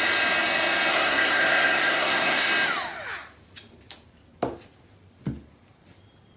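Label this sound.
hair dryer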